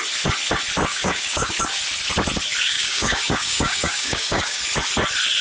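Angle grinder with its disc on the metal rim of a washing-machine drum, a loud high hiss that stutters irregularly as the disc bites and eases. It cuts off suddenly at the end.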